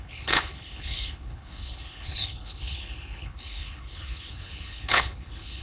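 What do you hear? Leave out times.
Birds calling in short descending chirps over a low steady rumble.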